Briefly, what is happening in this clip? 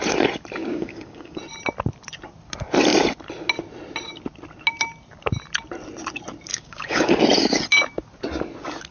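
Close-up eating sounds: chewing and crunching, with a few louder slurps of rice-cake soup (tteokguk) from a spoon.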